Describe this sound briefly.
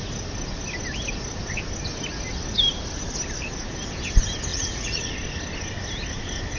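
Countryside ambience: many birds chirping and calling over a steady high insect drone.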